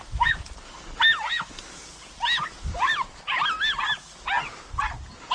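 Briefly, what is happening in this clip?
Podenco hounds giving tongue while hunting rabbits.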